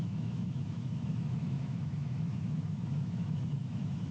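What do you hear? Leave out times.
Steady low wind rumble on the nest camera's microphone, with a faint wavering high whistle over it.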